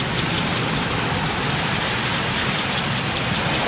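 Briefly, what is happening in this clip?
Steady rushing outdoor background noise, with faint rapid ticking high up.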